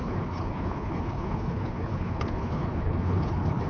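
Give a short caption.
Car driving along a road, heard from inside the cabin: a steady low engine hum and tyre and road noise.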